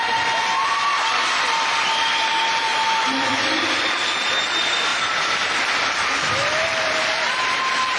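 Audience in a rink applauding steadily, with voices and calls over the clapping.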